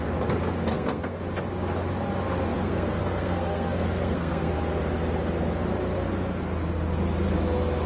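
Bulldozer's diesel engine running steadily, with a few short clicks about half a second in.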